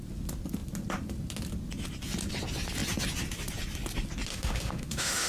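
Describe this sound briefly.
Pages of an old book rustling and turning.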